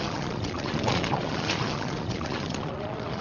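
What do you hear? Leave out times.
Shallow river water splashing and sloshing as a large mahi-mahi is rinsed and dragged through it by someone wading, over a steady rush of water and wind.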